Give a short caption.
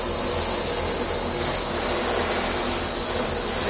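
Handheld shower head running, its spray pouring steadily into bathwater in a tub with a continuous hiss.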